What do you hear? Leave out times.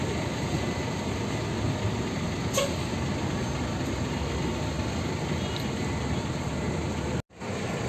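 Large coach bus's diesel engine running with a steady low rumble as the bus pulls slowly past.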